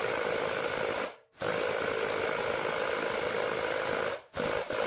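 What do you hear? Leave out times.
Earthquake 3/8-inch 20-volt cordless impact wrench hammering on a lug nut torqued to about 130 pounds and failing to break it loose.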